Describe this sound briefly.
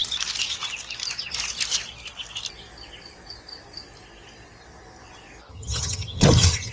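Knife carving a whole spit-roasted boar, cutting through the crisp skin with tearing, crunchy sounds.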